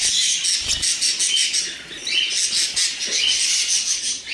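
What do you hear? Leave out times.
Many caged pet birds chirping and twittering at once, a dense chorus of short high calls.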